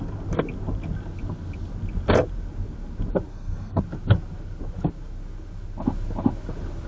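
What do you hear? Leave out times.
Car driving, heard from inside the cabin: a steady low rumble of road and engine noise.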